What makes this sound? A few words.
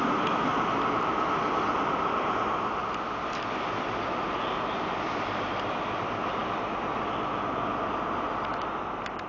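train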